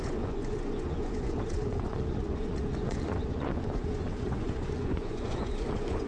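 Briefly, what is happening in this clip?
Steady low rumble of wind buffeting the microphone of a camera riding on a moving bicycle, with a few light knocks.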